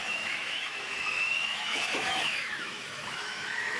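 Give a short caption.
Radio-controlled UTV trucks racing, their electric motors and drivetrains whining high, rising and falling in pitch again and again as they speed up and slow down around the course, with a few short knocks, such as a truck landing off a jump.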